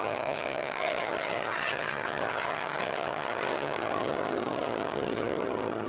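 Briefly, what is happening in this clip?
Alpha Jet's twin turbofan engines roaring as the jet flies past, loud, with a whine that falls in pitch as it goes by.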